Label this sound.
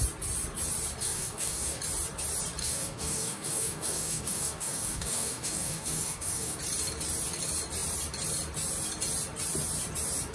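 spray can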